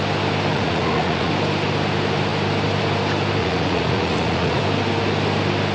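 Steady low hum with a constant hiss over it, and one sharp click right at the start.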